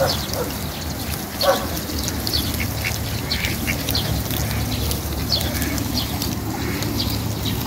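Muscovy ducks foraging and giving a few short calls, the loudest about one and a half seconds in, while many short high chirps are heard throughout.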